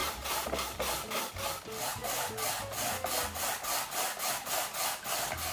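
Hand-cranked rotary drum grater shredding radish into thin strips: a steady rhythmic rasp of the blade drum cutting the radish, about five strokes a second.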